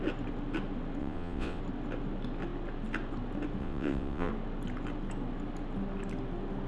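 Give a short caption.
Close-up mouth sounds of a person eating thick, saucy udon noodles with chopsticks: slurping in strands and chewing, with many short wet clicks and smacks scattered throughout.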